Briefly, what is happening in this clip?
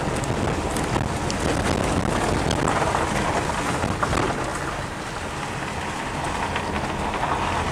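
Steady road and engine noise heard from inside a moving car.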